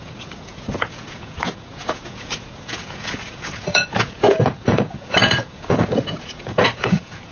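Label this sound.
vegetable slicer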